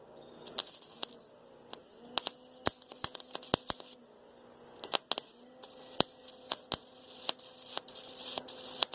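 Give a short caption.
Gasless flux-core wire-feed welder arc crackling and popping irregularly while welding a stainless steel tube, over a faint steady hum.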